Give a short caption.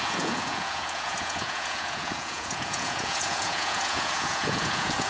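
John Deere 6930 tractor's six-cylinder diesel running steadily under load as it pulls a Claas Liner 2600 twin-rotor rake through cut grass.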